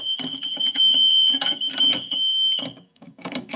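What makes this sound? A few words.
fire alarm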